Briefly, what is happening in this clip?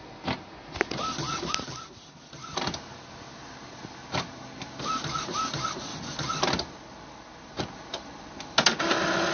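Epson WorkForce WF-2750 inkjet all-in-one printing a page. Clicks and short motor whirs come first as it feeds the paper.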